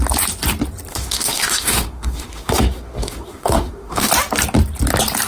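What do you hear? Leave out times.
Glossy glitter slime being pressed and kneaded by hand, giving a run of irregular sharp, wet clicks and pops.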